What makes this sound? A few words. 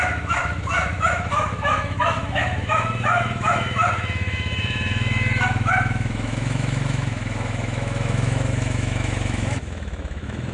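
dog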